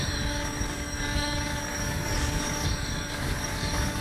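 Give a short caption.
Electric motor and propeller of a HobbyKing Breeze foam RC plane, heard from its onboard camera in flight.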